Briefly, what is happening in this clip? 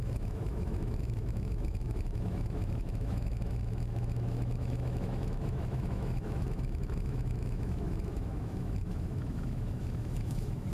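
A car's engine running under way with road and tyre rumble, heard from inside the moving car; the engine note shifts now and then as it drives the bends.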